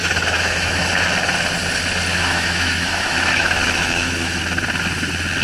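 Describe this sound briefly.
Military transport helicopter approaching and coming in low overhead to land.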